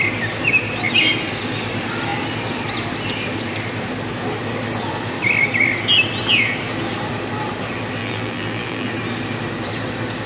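Egg-dipped bread slices frying in hot oil with a steady sizzle. Small birds chirp in short bursts over it, a few times near the start and again around the middle.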